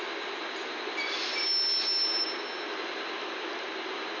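Steel wheels of a slow-moving locomotive-hauled train squealing against the rails: a thin, high squeal with several pitches rises about a second in and dies away about halfway through, over a steady hum.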